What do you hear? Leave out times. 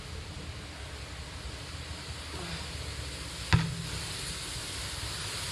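Steady hiss of rain falling on paving.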